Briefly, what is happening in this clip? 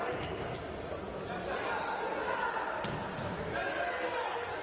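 Futsal ball being kicked and bouncing on the floor of a large sports hall, with players' voices calling throughout.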